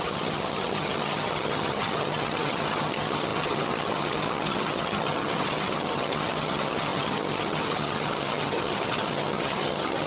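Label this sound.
rain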